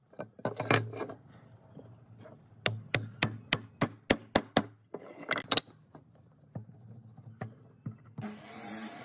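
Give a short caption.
Wooden mallet tapping mortise-and-tenon joints home on wooden table-leg parts, with wooden pieces knocking against each other and the bench.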